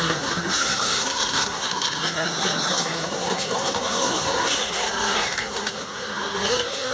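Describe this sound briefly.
L&T-Komatsu PC200 hydraulic excavator's diesel engine running steadily as the machine travels on its crawler tracks.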